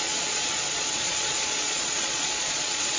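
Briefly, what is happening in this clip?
Pneumatic grain suction conveyor running: a steady, loud rushing hiss with a thin, steady whine.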